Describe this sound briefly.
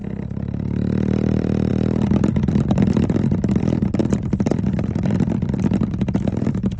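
Low test tone from an online tone generator played through an amplifier and speaker under a trifle bowl of liquid, giving a steady buzz.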